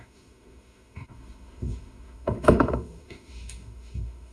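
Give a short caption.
A table knife knocking and scraping against a plastic tub while soft baked sweet potato is scraped off it. A few scattered knocks and clicks.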